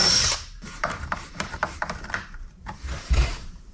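Cordless drill running in a short burst with a high whine for about half a second, then light knocks, taps and rubbing of wooden pieces being handled on a workbench, with one heavier thump about three seconds in.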